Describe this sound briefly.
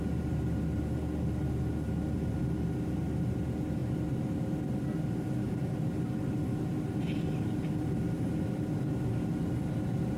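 Steady cabin drone of a Boeing 737 climbing after takeoff, its jet engines and the rushing air heard from inside the cabin. A low, even rumble carries a few faint steady tones.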